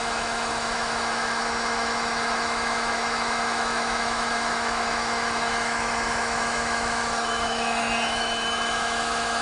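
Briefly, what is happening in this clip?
Handheld electric heat gun switched on.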